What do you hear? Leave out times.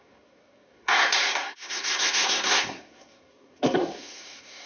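A hand-held pad rubbed back and forth over a bare sheet-steel body panel, in a scratchy sanding sound.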